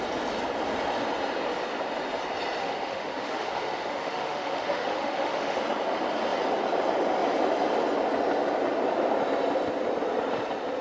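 Rhaetian Railway metre-gauge passenger train running past, a steady rumble of wheels and carriages that grows louder over the second half and drops away just before the end as the last wagons go by.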